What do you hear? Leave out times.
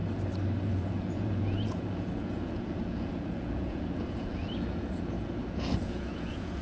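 A steady low mechanical hum, with a few faint short rising chirps and a couple of light clicks.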